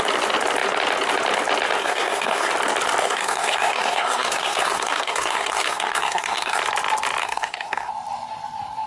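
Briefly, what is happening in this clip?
Many glass marbles rolling and clattering down a wooden marble run and knocking into a pile of marbles at the bottom.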